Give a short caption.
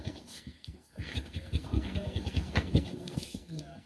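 A large metal coin scratching the coating off a paper scratch-off lottery ticket: quick, rough strokes in runs, with brief pauses between them.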